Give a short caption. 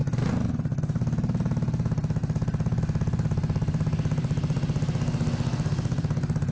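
Vespa Primavera scooter engine running through a freshly fitted VRX aftermarket dual exhaust, on its first run after installation.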